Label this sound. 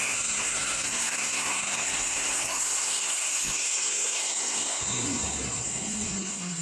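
angle grinder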